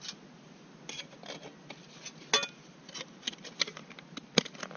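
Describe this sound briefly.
Thin titanium panels of a folding Tomshoo twig stove clinking and scraping as they are laid out and slotted together by hand.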